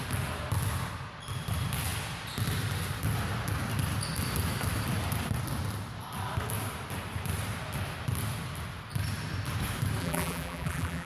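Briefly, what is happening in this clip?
Basketballs bouncing on a hardwood gym floor: dribbling and repeated thuds from several balls, overlapping throughout, with a few short high squeaks.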